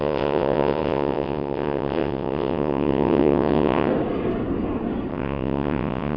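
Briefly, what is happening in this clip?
Cessna 525 CitationJet CJ1's twin Williams FJ44-1A turbofans at takeoff power as the jet rolls down the runway and climbs away: a steady loud jet noise with a thin high whine that slowly drops in pitch.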